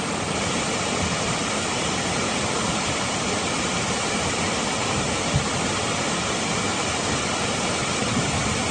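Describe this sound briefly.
Waterfall and the creek below it rushing steadily over rocks.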